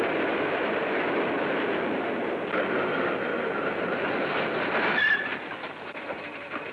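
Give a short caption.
Elevated train running past the platform, a loud steady rumble with wheel clatter.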